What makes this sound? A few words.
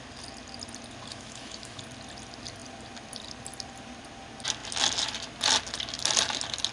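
ice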